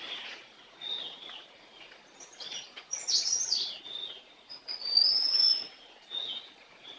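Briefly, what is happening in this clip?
Wild songbirds calling.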